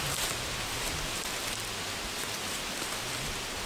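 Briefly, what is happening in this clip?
Steady even hiss of outdoor ambience, with a few faint crackles and rustles of dry leaves on the forest floor.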